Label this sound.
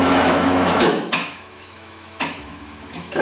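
food processor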